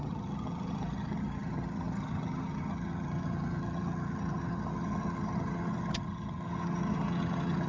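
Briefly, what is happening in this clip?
CGS Hawk ultralight's engine and propeller running steadily as the plane taxis.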